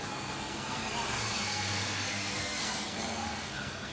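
Power saw cutting through lumber: a steady cutting noise that swells for about three seconds and stops abruptly near the end.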